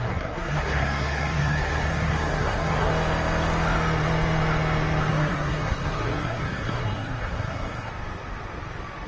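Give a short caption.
Honda Rebel 300's single-cylinder engine under way with wind noise, pulling up in pitch through the gears.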